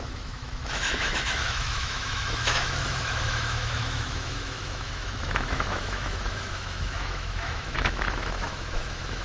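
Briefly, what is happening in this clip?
Motorcycle engine running steadily under an even hiss of wind and road noise, with a few short knocks.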